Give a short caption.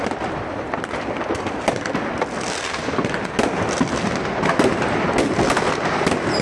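Many fireworks and firecrackers going off at once, a dense, continuous crackle of bangs and pops.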